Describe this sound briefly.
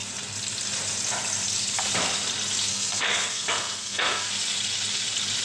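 Food sizzling in oil in a frying pan on a gas stove while a spatula stirs and scrapes it, making many short scrapes and taps against the pan.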